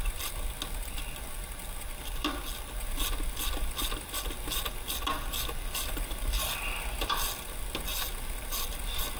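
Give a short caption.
Hand tools working 12 mm bolts loose: scattered irregular clicks and clinks of a wrench on metal, with a few louder knocks, over a steady low rumble.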